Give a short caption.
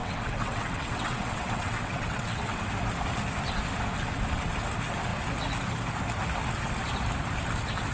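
Steady outdoor background noise beside a fish pond.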